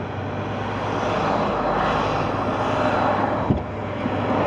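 Road traffic heard from inside a parked pickup truck's cab: a steady noise that swells as a vehicle goes by and then fades. A single sharp click comes near the end.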